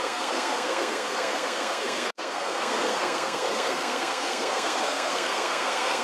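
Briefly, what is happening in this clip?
Steady rushing noise of the sea washing past the side of a cruise ship under way, mixed with wind.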